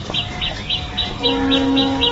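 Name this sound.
animal call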